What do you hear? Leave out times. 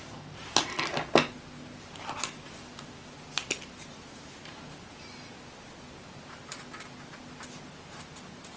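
Pens handled and used at a desk.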